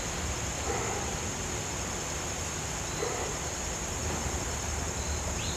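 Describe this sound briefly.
Steady high-pitched drone of insects singing, with scattered faint short chirps and a low background rumble.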